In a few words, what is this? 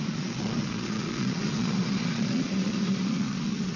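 vehicle engine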